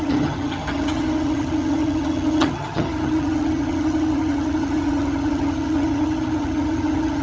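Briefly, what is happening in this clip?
Rear-loader garbage truck (New Way Viper body) running its packer cycle: the engine, held at raised speed, drives the hydraulics with a steady whine that sets in as the cycle starts and holds throughout, dipping briefly a few times. Occasional sharp metal clanks from the cart tipper and hopper.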